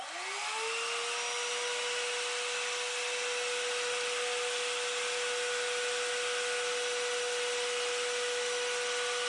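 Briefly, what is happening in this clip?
Vacuum cleaner switched on, its motor quickly rising to a steady high whine over a loud rush of air as the hose sucks debris out of an electrical box.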